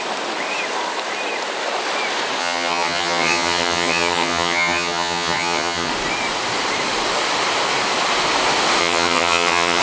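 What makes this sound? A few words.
surf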